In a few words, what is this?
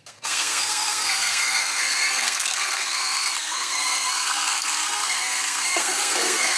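drill shears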